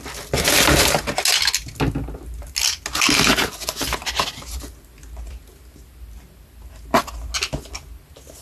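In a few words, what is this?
mailer envelope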